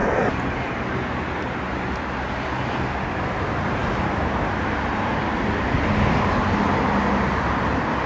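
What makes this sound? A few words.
freight train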